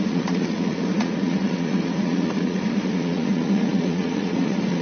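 A steady low mechanical hum, like a fan or motor running, with two short clicks in the first second or so.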